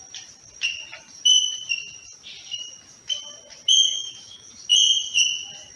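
Chalk squeaking on a blackboard during writing: a string of short, high squeals, each starting with a tap of the chalk on the board, about one or two a second.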